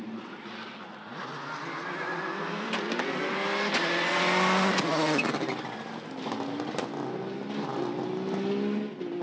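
Subaru Impreza rally car's turbocharged flat-four engine accelerating hard past at full stage pace. The revs climb and drop through several gear changes, loudest about halfway through.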